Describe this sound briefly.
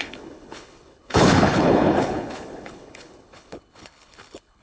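Two gunshots, each ringing out with a long echoing tail.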